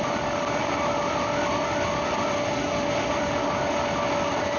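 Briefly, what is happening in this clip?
Car dashcam drive noise played back at twenty times speed, so the engine and road hum becomes a steady, higher-pitched drone.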